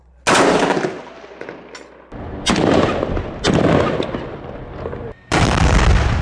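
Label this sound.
gunshot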